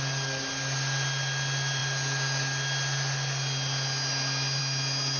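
Random orbital sander running steadily against an aluminium plate: a constant motor hum over the hiss of the abrasive pad, dipping briefly about half a second in. It is sanding the plate to an even texture.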